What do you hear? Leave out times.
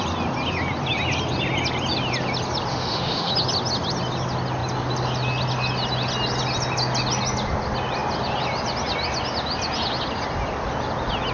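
Songbirds chirping and trilling almost continuously, several overlapping, over a steady outdoor background rush and a faint low hum.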